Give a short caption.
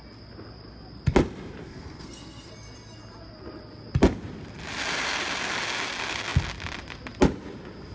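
Aerial firework shells bursting.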